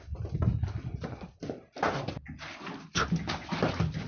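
Hooves of a young bull striking the hard barn floor as it is led walking: a few irregular knocks, the sharpest about two seconds in and near the end.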